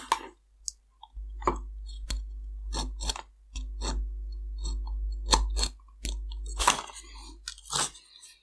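Small clicks and crackles of stiff wires being worked through a plastic battery housing, over a low hum that comes and goes.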